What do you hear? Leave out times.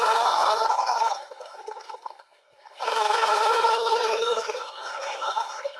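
A 1-inch two-flute end mill in a manual milling machine cutting a flat on a metal tractor flywheel hub.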